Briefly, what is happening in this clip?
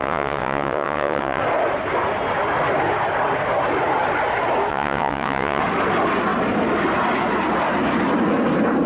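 Dassault Rafale fighter's twin Snecma M88 turbofans.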